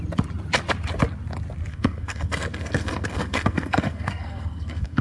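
Basketball dribbled on an outdoor asphalt court: an uneven run of sharp bounces, about two a second, mixed with sneaker footsteps.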